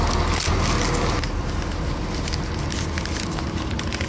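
Low steady drone of a Class 170 Turbostar diesel multiple unit's underfloor diesel engines idling while it stands at the platform, with a few faint clicks and knocks.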